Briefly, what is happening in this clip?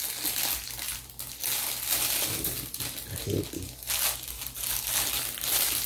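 Clear plastic bag crinkling and rustling as hands unwrap a small accessory from it.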